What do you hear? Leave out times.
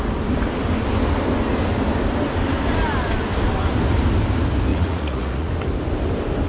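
Sea surf washing onto the beach, with wind rumbling on the microphone.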